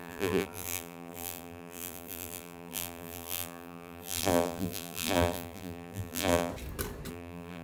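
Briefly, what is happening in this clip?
Food-prep handling sounds: a series of irregular sharp knocks and clicks as chunks of onion and pear are cut and put into a blender jar.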